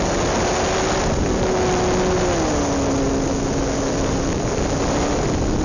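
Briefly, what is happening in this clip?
Radio-controlled model airplane in flight, heard from on board: its motor runs steadily, its pitch stepping up and down several times as the throttle is changed, under loud wind noise on the microphone.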